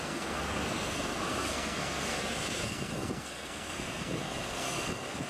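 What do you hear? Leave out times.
Agusta A109E Power twin-turbine helicopter on the ground with its main rotor turning.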